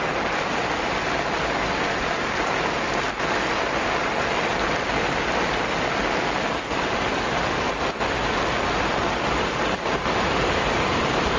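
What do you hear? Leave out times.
Heavy rain falling steadily, with muddy floodwater running across a dirt road.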